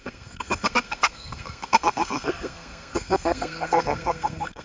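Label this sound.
animals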